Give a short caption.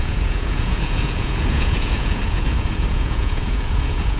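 1988 MZ ETZ 250's single-cylinder two-stroke engine under way, heard onboard.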